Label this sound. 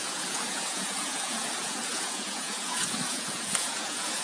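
stream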